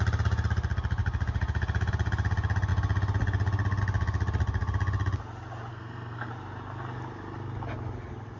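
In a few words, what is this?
ATV engine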